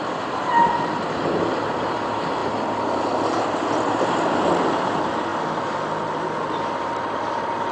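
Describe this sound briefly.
Steady running noise of a truck engine.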